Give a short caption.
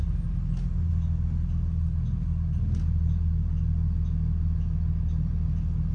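Low engine drone and road rumble inside the cabin of a 2016 Blue Bird Vision school bus under way.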